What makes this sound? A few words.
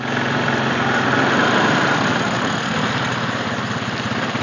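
ATV engine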